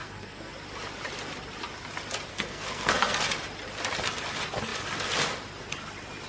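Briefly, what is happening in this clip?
Thin split bamboo strips rustling and clicking against one another in irregular bursts as they are gathered up by hand.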